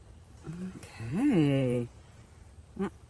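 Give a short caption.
A single sharp snip of hoof trimmers cutting through a goat's hoof.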